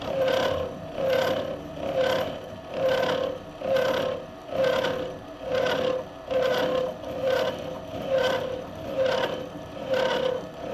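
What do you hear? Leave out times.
Bridgeport milling machine's disc-shaped cutter milling a tooth slot in a metal workpiece held in a dividing head.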